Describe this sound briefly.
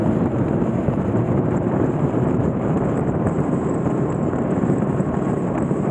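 Motorcycle under way, recorded on the bike: a steady rush of wind over the microphone with the engine's drone underneath.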